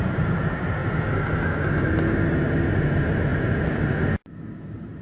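A dense swarm of honeybees buzzing around and against a car, heard from inside the cabin as a steady drone. About four seconds in it cuts off abruptly, and a quieter drone follows.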